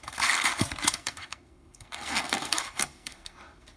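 Foam packaging insert rustling and scraping as small plastic toy parts are pulled out of it, with scattered light clicks.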